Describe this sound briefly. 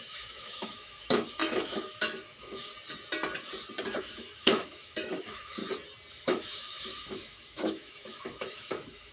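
A spoon stirring and scraping chicken pieces in a metal pot, with irregular clinks and knocks against the pot, over a faint steady sizzle of the chicken sautéing.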